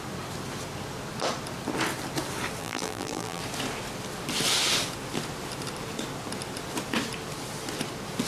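Cardboard jigsaw puzzle pieces handled and set down in a cardboard puzzle tray on a wooden table: scattered light taps and clicks, with a sharper knock about one and a half seconds in and another about six and a half seconds in, and a brief rustle about four and a half seconds in.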